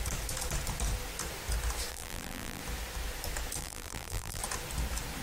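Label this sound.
computer keyboard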